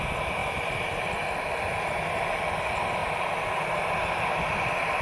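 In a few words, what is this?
jet engine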